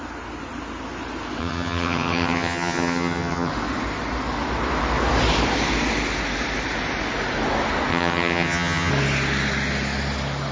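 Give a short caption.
Cars passing on the road alongside.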